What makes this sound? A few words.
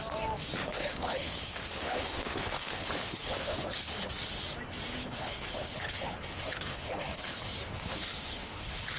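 spray can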